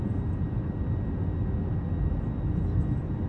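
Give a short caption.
Steady cabin noise inside an Airbus A321neo airliner in flight: a constant low rumble of engines and airflow, with a few faint steady tones over it.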